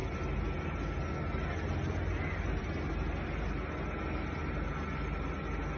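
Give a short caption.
Steady low outdoor rumble, with four short, faint crow caws scattered through it.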